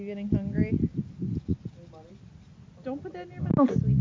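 A young child's high, wordless vocal sounds in short calls, with soft knocks and bumps, and a sharp loud thump near the end.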